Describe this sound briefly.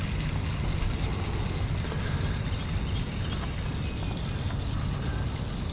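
Clockwork wind-up motor of a wooden toy boat whirring as it drives the propeller through the water.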